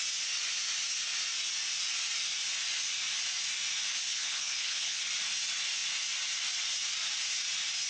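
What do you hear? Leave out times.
Spray gun hissing steadily and without a break as it sprays spray-chrome metallizing solution onto a glass goblet.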